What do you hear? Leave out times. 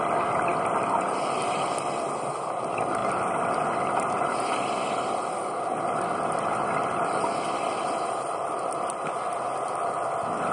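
Steady underwater noise as picked up by a camera on a scuba dive: a continuous low drone with no sudden events.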